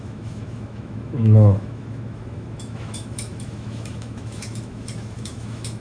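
A single short, low vocal sound about one and a half seconds in, rising then falling in pitch. It is followed by a scatter of faint light clicks and rustles.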